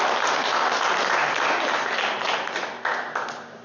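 Applause: many hands clapping, loudest at the start and dying away about three and a half seconds in.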